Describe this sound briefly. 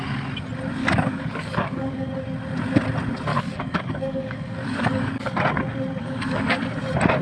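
JCB tracked excavator's diesel engine running steadily under load, with frequent sharp knocks and clatter of the steel bucket striking earth and rock as it digs and loads a tipper truck.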